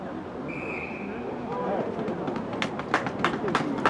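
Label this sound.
clapping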